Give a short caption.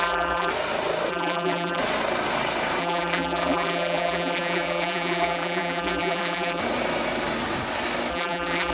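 Eurocopter EC135 helicopter flying in low: loud, steady rotor and turbine noise.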